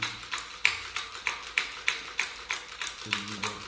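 Small wooden hand-held palanquin used in spirit-writing divination, knocking against a wooden table in a steady rhythm of about three sharp taps a second as two men sway it; the taps trace characters taken as the deity's message.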